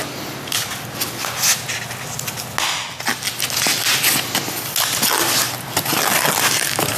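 Foam shipping wrap being torn and pulled back from motorcycle handlebars, crinkling and ripping irregularly, with one sharp click about two and a half seconds in.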